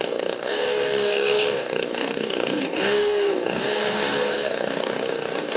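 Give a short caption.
Motorcycle engine running under way, its pitch rising and falling several times as it accelerates and slows, with steady road noise.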